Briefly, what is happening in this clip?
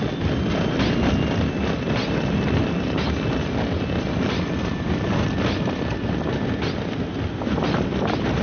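Mercedes-Benz car driving over a rough gravel desert track, heard from inside the cabin: steady engine and tyre rumble with scattered knocks and jolts from the uneven ground.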